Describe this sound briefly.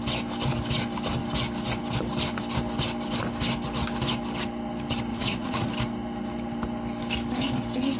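Raw potato being pushed over the slicing blade of a stainless steel box grater in rapid, repeated rasping strokes, cutting thin slices for crisps.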